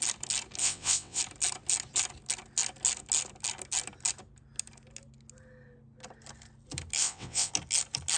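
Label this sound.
ratchet wrench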